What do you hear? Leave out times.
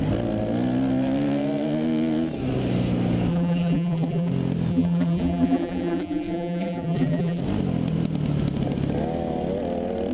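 Dirt bike engine heard from the rider's helmet, revving up and dropping in pitch again and again as the rider accelerates and shifts through the gears.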